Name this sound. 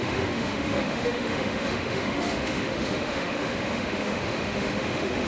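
workshop noise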